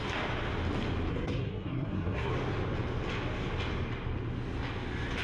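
Ice hockey rink play: a steady wash of skates on the ice over a low hum, with a few short skate scrapes and one sharp stick-and-puck impact about one and a half seconds in.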